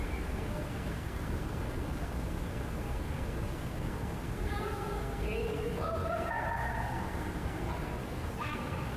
Ascolto il tuo cuore, città. I listen to your heart, city. Several chapters **SCROLL DOWN FOR ALL RECORDINGS** - Three ambiances in the time of COVID19 Soundscape
"Three ambiances in the time of COVID19" Soundscape
Chapter XXVIII of Ascolto il tuo cuore, città. I listen to your heart, city
Monday March 30 2020. Fixed position on an internal terrace at San Salvario district Turin, twenty days after emergency disposition due to the epidemic of COVID19.
Three recording realized at 2:00 p.m., 5:00 p.m. and 8:00 p.m. each one of 4’33”, in the frame of the project Ambiance Confinement, CRESSON-Grenoble research activity.
The three audio samplings are assembled here in a single audio file in chronological sequence, separated by 5'' of silence. Total duration: 13’50”
Torino, Piemonte, Italia, 30 March 2020